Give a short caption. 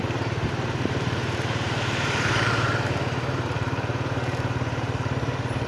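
Small motorbike engine running steadily at cruising speed, a constant low hum.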